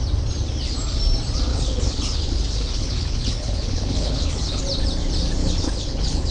Maweni Farm, Soni, nr Lushoto, Tanzania - by the lake, with singer